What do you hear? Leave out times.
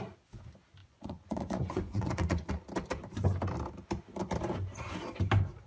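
A 3/4-inch PVC pipe being pushed down through a friction-fit rubber uni-seal in the wall of a plastic trash can: irregular rubbing and scraping of pipe against rubber and plastic, with several sharp knocks of the pipe and can.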